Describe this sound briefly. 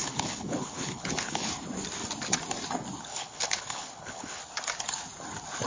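Footsteps on a concrete sidewalk, with gear clicking and rubbing against a chest-worn police body camera: many short, irregular knocks over a light hiss.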